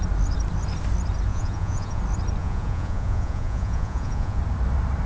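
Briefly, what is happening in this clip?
Wind buffeting the microphone as a low, unsteady rumble, with faint bird chirps repeating high above it.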